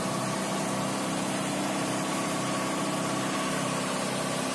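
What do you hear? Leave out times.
A fire engine's engine running steadily at constant speed, a continuous hum that does not change.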